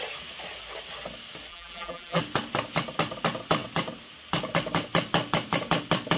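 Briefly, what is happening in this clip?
Seasoned chopped onions sizzling in oil in a nonstick pot as a wooden spoon stirs them.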